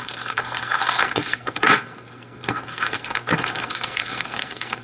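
Thin clear plastic bag crinkling and crackling as it is slit with a hobby knife and pulled open, in irregular crackles with two sharper ones about one and two seconds in.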